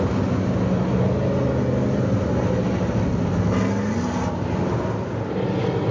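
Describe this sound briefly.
A field of dirt-track modified race cars' engines running together in a loud, steady pack sound, their revs rising and falling as the cars run through the turn.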